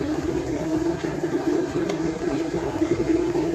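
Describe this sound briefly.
Chicken seekh kababs sizzling as they deep-fry in a wide iron karahi of hot oil, over a steady droning hum and faint voices.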